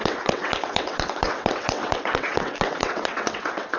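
Applause from a roomful of guests, with one person's loud claps close by at about four to five a second; the close claps stop near the end and the applause dies away.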